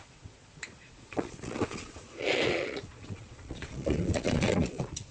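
Kittens scuffling on a quilted bedspread: faint rustling of fabric and scattered soft taps, with a longer rustle about two and a half seconds in and a busier patch of rustles and taps near five seconds.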